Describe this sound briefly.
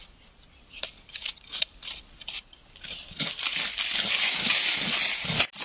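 A knife blade scraping and jabbing into dry, crumbly soil at a mouse burrow's entrance.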